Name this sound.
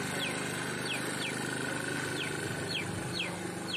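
scooter engine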